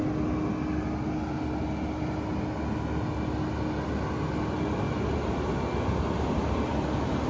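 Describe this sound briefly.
Diesel engine of a Seagrave Aerialscope tower ladder fire truck running steadily to power the raised aerial, a continuous drone with a pitched hum that comes and goes.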